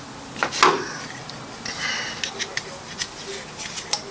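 Plastic wiring connectors and loose wires being handled and pushed together at a drive-by-wire throttle body harness, with a few small clicks and rustles. One sharp click about a second in is the loudest sound.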